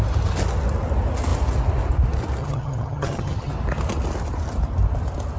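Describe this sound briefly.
Handling noise of a handheld camera: a low rumble on the microphone with scattered light clicks and knocks, and crunching footsteps on gravel.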